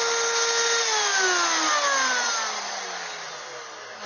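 Handheld electric wood router running at full speed with a steady whine. About a second in it is switched off and spins down, its pitch falling steadily as it fades.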